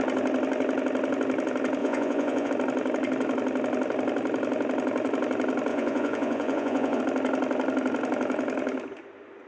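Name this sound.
sewing machine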